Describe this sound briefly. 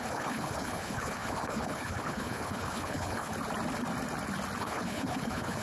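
Small shallow stream running steadily, its water splashing down a low step into a shallow pool.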